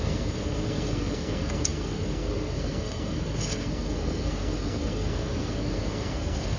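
Steady low hum, with a few light clicks and a short rasp of electrical tape pulled from its roll about three and a half seconds in, as a pump cable joint is taped.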